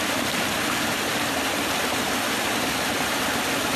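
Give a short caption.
Water rushing over a low stepped cascade in a forest stream.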